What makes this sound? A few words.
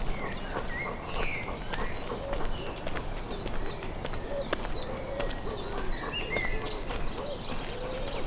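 footsteps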